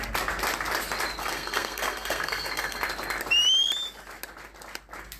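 A small audience applauding, the clapping thinning out and dying away about two-thirds of the way through. A thin high tone runs through the middle of the applause, and a short rising whistle comes near its end.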